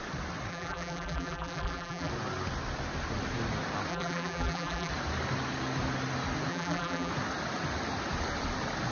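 Small woodland waterfall: stream water cascading over rocks into a shallow pool, a steady rushing splash that gets slightly louder about three and a half seconds in.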